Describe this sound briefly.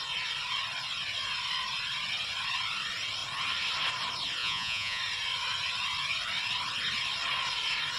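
A high, shimmering soundtrack ambience with no bass, made of wavering, sweeping tones that keep repeating at an even level.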